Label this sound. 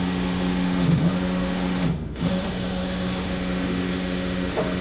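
fuel pump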